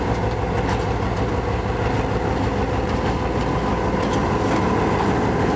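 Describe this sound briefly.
EMD G22 diesel-electric locomotive running slowly while shunting, its engine throbbing steadily and its wheels clicking over the rail joints and points, getting louder as it comes closer.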